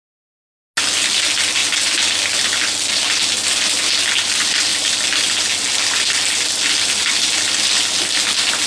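Heavy rain falling: a steady, dense hiss thick with close drop impacts, starting abruptly about a second in after complete silence.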